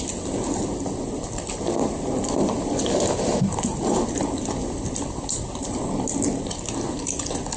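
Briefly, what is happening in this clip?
Shiba Inu crunching and chewing dry kibble: irregular crunches and small clicks.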